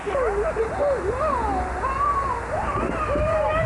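Voices talking at a distance, some high-pitched like children's, over a steady low rumble.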